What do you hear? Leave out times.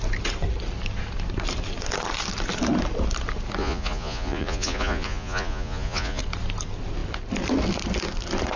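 Ripe durian pulled apart by hand: soft, sticky flesh pods torn out of the split spiky husk, with uneven tearing and crinkling sounds in bursts.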